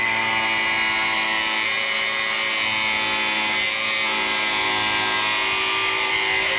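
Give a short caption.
Cordless DeWalt angle grinder with a cutoff wheel running at high speed and cutting raised ribs out of a plastic hood, a steady whine with grinding noise.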